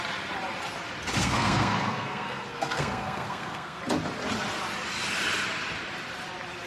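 Ice hockey rink sounds: about four sharp clacks of hockey sticks and pucks on the ice and boards, over a hiss that swells twice.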